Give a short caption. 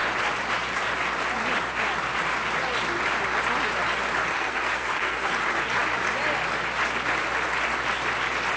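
Audience applauding steadily for a long stretch, starting sharply and holding an even level.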